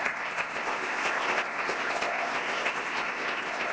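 Audience applauding: dense, steady clapping from a large crowd at the close of a spoken-word poem, with a faint cheer about two seconds in.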